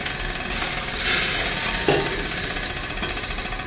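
Steady hiss from a steaming stainless-steel idli pot on a gas stove, swelling for about a second, with a light metal knock about two seconds in.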